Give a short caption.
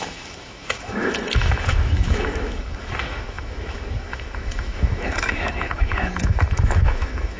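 A bow shot at a bull moose.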